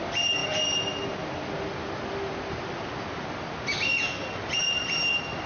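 A bird's clear whistled notes, all at about the same pitch: two short notes about half a second in, then a phrase of three or four about four seconds in.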